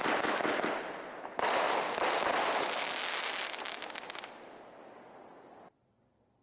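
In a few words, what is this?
fireworks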